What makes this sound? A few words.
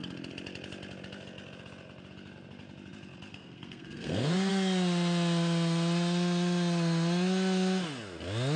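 chainsaw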